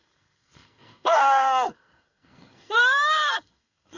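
Two loud screams from people in the grip of night terrors, each under a second long and about a second and a half apart. The second scream rises and then falls in pitch.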